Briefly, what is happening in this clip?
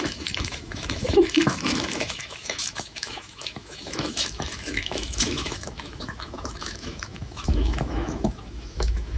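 Chihuahua chewing and licking at a big marshmallow: faint wet smacking and mouthing.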